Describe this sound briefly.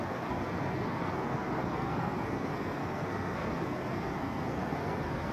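Steady rushing of a swollen, muddy river in flood.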